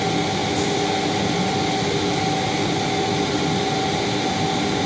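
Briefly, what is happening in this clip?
Steady machinery hum and hiss with a few held tones, unchanging throughout.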